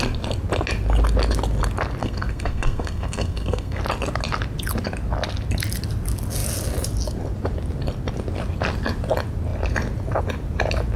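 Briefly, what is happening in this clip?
Close-miked chewing of a dense, fudgy chocolate brownie: a steady stream of soft, sticky mouth clicks and smacks with occasional bites, no steady rhythm.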